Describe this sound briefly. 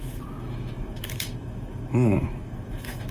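A few sharp clicks and light taps from a pen presentation box and its packaging being handled and opened.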